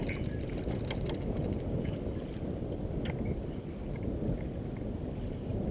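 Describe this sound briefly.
Wind buffeting the microphone in a steady low rumble, with water lapping at a small metal boat's hull and a few light splashes as a muskie is held in the water at the side.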